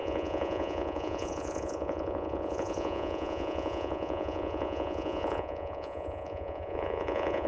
East Austin, Austin, TX, USA - Eva's Desk Fan
Recorded with a pair of JrF contact mics and a Marantz PMD661